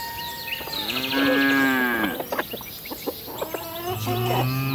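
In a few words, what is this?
cow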